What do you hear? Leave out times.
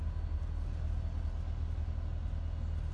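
Steady low rumble of a Wright StreetDeck double-decker bus under way, its engine and running gear heard from inside on the upper deck, with a few faint rattles.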